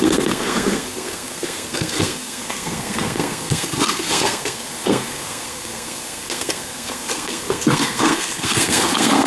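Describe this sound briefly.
Cardboard shipping case and the card boxes inside being handled: scattered knocks, rustles and scrapes as the case is opened and lifted off the boxes and the boxes are set down in a row.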